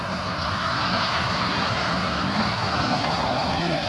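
A car passing on the road, its tyre and road noise swelling to a peak midway and then fading away.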